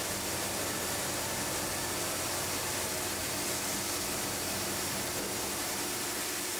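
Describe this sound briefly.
Okamoto ACC 84 EX surface grinder running with its grinding wheel spinning free and the empty magnetic chuck table traversing under it.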